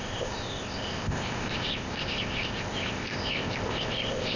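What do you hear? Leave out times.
Motorised grass trimmers running, their small engines revving up and down.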